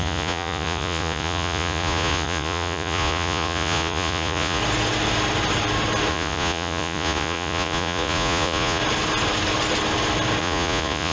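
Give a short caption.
New Holland TN70 tractor's diesel engine running steadily under load, with a drum mower spinning and cutting hay. The sound holds even throughout, with a constant whine over the engine drone.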